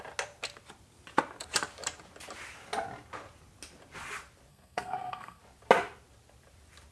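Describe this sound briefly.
Irregular clicks, taps and clatter of hand tools and small parts being handled during a hands-on install.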